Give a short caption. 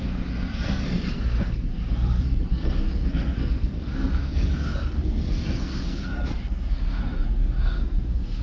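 Ford F-150 pickup truck's engine running as the truck pulls away slowly, heard from inside the cab as a steady low rumble, with a few light clicks and knocks from the cab.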